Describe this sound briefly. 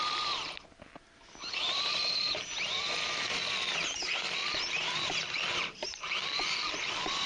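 RC crawler on RC4WD EVO Predator tracks, its electric motor and gearbox whining in short throttle bursts, the pitch rising and falling with each, with a few brief pauses.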